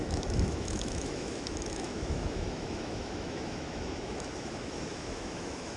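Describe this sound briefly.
Surf washing against jetty rocks, with wind noise on the microphone as the loudest part.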